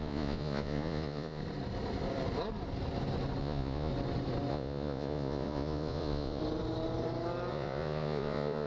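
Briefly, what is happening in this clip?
Yamaha XJ6's 600 cc inline-four engine running through a de-baffled open exhaust under way, over steady wind rush.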